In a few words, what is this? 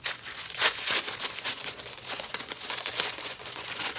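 packaging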